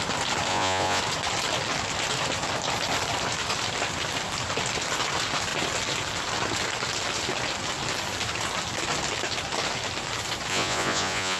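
Rain pattering: irregular drops ticking sharply, several a second, over a steady hiss.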